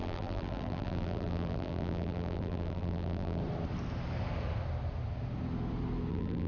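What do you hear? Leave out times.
Small propeller jump plane's engine droning steadily, heard through the open door with a loud rush of wind.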